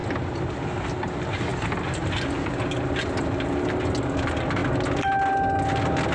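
Steady road noise inside a moving car's cabin on a wet road, with scattered ticks of rain on the glass. About five seconds in, a short ringing tone sounds once and fades.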